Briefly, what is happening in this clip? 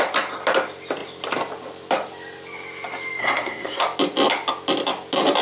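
Irregular clicks, taps and knocks of hand tools and small hardware being handled inside a jet ski's front hull, in uneven clusters, with two brief faint squeaks. A steady hum runs underneath.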